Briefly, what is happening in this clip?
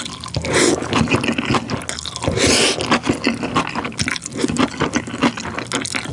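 Slurping and chewing a mouthful of black-bean instant noodles (Chapagetti) wrapped in spicy kimchi: wet, smacking mouth sounds with several louder slurps.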